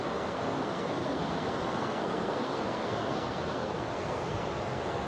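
River water rushing over rapids: a steady, even rush with no breaks.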